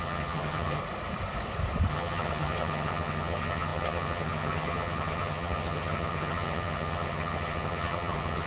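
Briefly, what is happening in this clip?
Creek water running steadily through a culvert where a beaver dam is being cleared.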